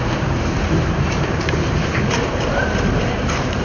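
Outdoor ambience: a steady low rumble with a few faint, scattered clicks.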